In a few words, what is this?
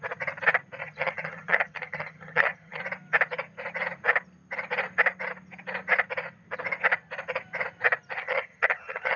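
frog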